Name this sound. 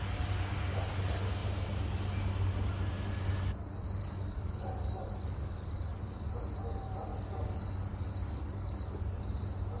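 cricket chirping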